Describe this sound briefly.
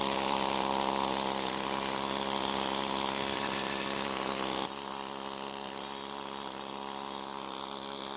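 Pneumatic needle scaler buzzing steadily against cast-iron power hammer parts, knocking off rust and old paint.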